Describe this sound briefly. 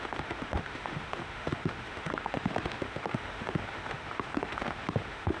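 Steady rain, with many sharp, irregular ticks of drops striking close by.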